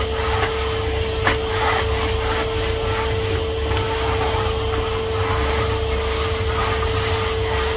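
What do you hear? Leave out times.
Numatic Henry HVR200 620 W tub vacuum cleaner running steadily with a constant motor hum, with occasional knocks and scrapes as it is used.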